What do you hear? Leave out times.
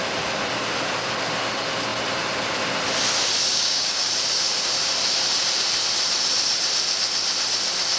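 John Deere combine running steadily while it unloads harvested soybeans through its unloading auger into a grain truck.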